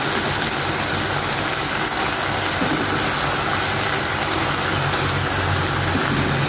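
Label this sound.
stir-frying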